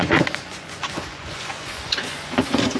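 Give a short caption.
Hard plastic clattering and knocking as a vehicle's interior side trim panel is pulled at its edge to pop its retaining clips.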